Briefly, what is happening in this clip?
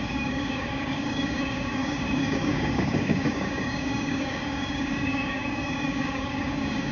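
Coal train of QR National hopper wagons rolling past: a steady rumble of steel wheels on the rails, with a steady whine at several pitches held over it throughout.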